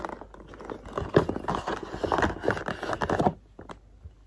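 Cardboard gift box and its insert crinkling and scraping as a ceramic mug is pulled out of its compartment, a dense run of small crackles and scrapes that stops about three and a half seconds in.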